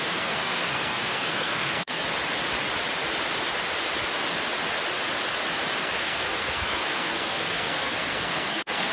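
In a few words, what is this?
waterfall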